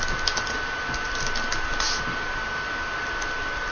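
Typing on a computer keyboard: a quick run of keystrokes, a pause of about a second just past the middle, then a few more taps. A faint steady high-pitched tone runs underneath.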